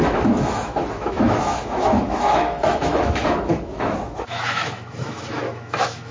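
Packaging being handled: rubbing and scraping with irregular knocks and clicks, thinning out to a few sharp taps in the second half.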